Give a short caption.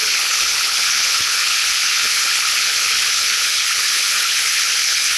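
Waterfall spray falling close in front, a steady hiss of water with no break.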